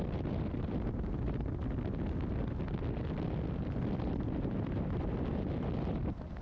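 Wind buffeting the camera's microphone during a tandem parachute descent under an open canopy: a loud, steady rush that eases a little near the end.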